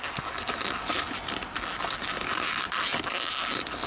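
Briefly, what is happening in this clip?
Plastic selector-lever trim frame of an Audi A6 4F being worked into the centre console by hand.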